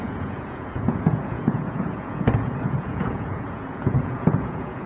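Aerial fireworks shells bursting: a string of about ten short bangs at uneven intervals, some in quick pairs, over a steady background noise.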